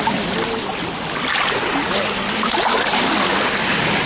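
Shallow seawater washing gently over sand at the water's edge, a steady wash with a few brief sharp taps.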